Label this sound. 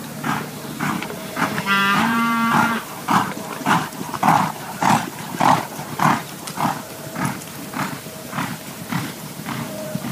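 horse hooves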